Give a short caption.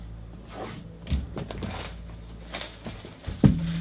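Plastic shrink wrap crinkling and tearing as it is pulled off a sealed trading-card box, with the cardboard boxes knocked down on a table.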